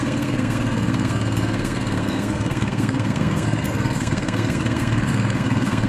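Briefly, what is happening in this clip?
Single-cylinder diesel engine of a two-wheel hand tractor running steadily under load as it puddles and smooths a flooded rice paddy.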